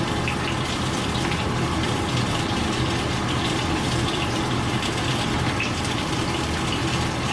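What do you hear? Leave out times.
Water boiling in a stainless steel pot on the stove: a steady rushing bubble with scattered small pops.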